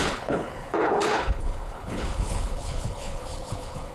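Small metal hand tool scraping hard against the vanity's wooden frame in two strokes about a second apart, followed by a sharp knock and then lighter rubbing.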